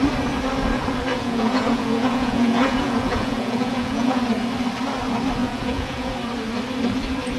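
Multirotor drone's motors and propellers humming steadily, a constant buzzing drone note over a hiss of noise.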